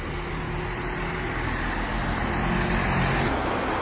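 A road vehicle passing on the street: its engine hum and tyre noise grow louder, peak about three and a half seconds in, then drop away.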